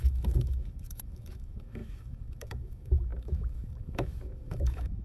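Wind gusting on the microphone of a kayak on open water, with scattered sharp clicks and taps from hands working a fish hook, rig and fishing line. The clicks stop about four and a half seconds in.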